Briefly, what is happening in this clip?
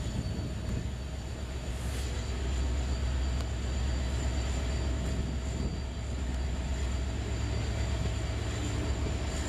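Passenger train running, heard from an open coach door.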